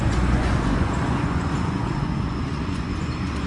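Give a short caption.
A motor vehicle passing by.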